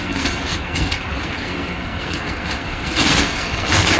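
Black nylon drawstring bag rustling as it is worked and pulled down off a full-size football helmet, with two short, louder swishes of the fabric near the end.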